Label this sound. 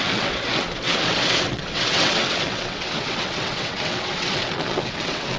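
rain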